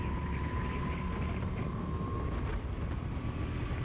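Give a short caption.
Rental kart engine running steadily at racing speed, heard from on board.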